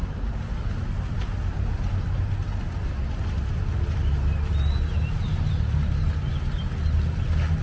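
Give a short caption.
Steady low rumble of city traffic, with a few short bird chirps now and then.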